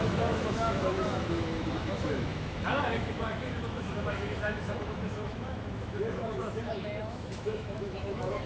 Βασ. Κωνσταντίνου, Ξάνθη, Ελλάδα - Antika Square/ Πλατεία Αντίκα- 13:30
Mild traffic, people passing by, talking.
12 May 2020, 13:30